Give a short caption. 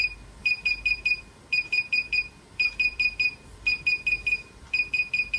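DJI Inspire 1 remote controller beeping while its firmware installs.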